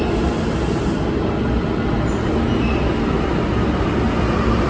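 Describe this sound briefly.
R160B subway train with Siemens propulsion pulling into an underground station, a steady loud rumble of wheels on rails as the cars roll along the platform.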